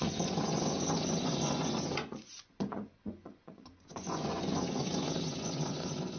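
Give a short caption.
Restored motor mechanism of a 1940s JEP toy speedboat running with a loud, steady whir of spinning gears.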